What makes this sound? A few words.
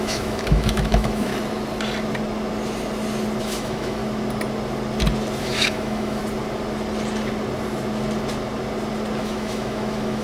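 keyboard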